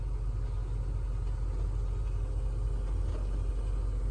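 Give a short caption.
Volvo semi truck's diesel engine heard from inside the cab, pulling away and getting steadily louder as it gathers speed.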